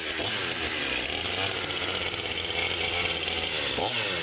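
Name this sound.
chainsaw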